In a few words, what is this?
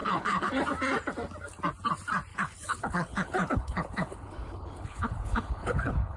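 duck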